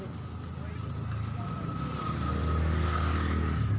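A motor vehicle passing close on the road, its engine hum and tyre noise growing louder about halfway through and peaking near the end.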